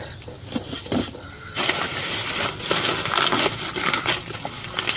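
Irregular crinkling and rustling of something being handled, sparse at first and busier from about two seconds in.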